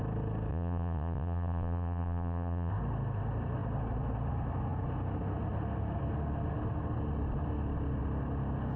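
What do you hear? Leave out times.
Small motorcycle riding in traffic: its engine runs at a steady pace under a continuous rush of riding noise.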